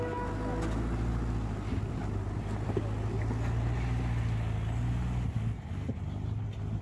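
Mahindra Arjun 605 tractor's diesel engine running steadily as it pulls a trailer heavily loaded with sugarcane, growing fainter in the last couple of seconds as it moves away.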